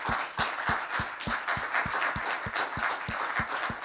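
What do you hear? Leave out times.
Audience applauding.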